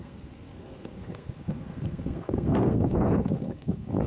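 Rumbling and rubbing noise on a phone microphone as the phone is carried and handled, loudest for about a second near the end.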